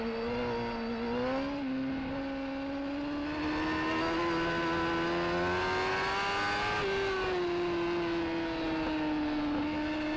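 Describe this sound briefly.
Racing superbike engine heard onboard at high revs, its pitch climbing and falling through the corners with a few quick drops at gear changes, over wind rush.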